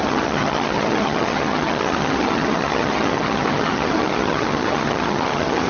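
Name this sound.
waterfall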